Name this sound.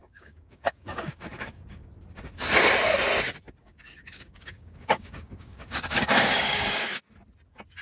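hole saw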